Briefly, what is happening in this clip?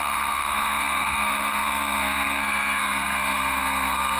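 Ducati Panigale V4 motorcycle's V4 engine running hard, its revs climbing and falling as it accelerates and slows.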